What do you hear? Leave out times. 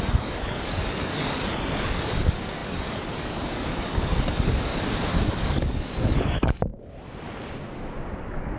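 White-water rapids rushing and churning around a kayak, with wind buffeting the camera microphone and scattered splashes and knocks from paddle strokes.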